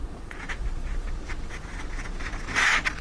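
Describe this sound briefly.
Stiff organza ribbon petals crinkling and rustling in short bursts as they are handled and pressed together.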